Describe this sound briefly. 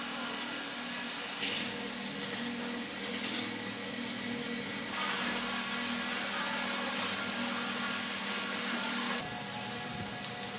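Sandpaper rubbed by hand over a smooth, curved wooden car-body panel, a steady scratchy back-and-forth rubbing.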